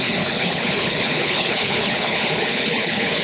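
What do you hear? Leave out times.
Anti-aircraft missile's rocket motor heard from the ground as a steady rushing noise, slowly fading as the missile flies away.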